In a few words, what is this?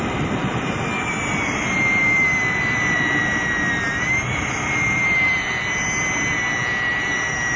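power drill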